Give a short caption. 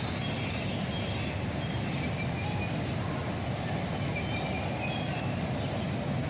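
Steady low outdoor background noise with faint, short bird calls now and then.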